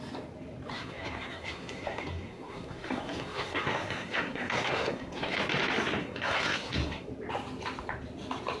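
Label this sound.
paper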